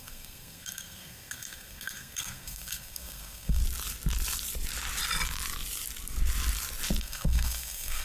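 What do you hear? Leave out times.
Silicone spatula folding thick, wet cake batter in a glass bowl: irregular squelching and scraping strokes with occasional dull thumps.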